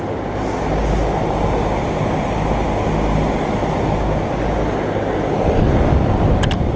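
Commercial packaged heat pumps (Carrier Gemini and Ruud Achiever) running in heat mode: their outdoor fans blow and the units hum as a steady whooshing rumble. It gets louder about five and a half seconds in as the microphone comes over a spinning condenser fan, with a couple of short clicks near the end.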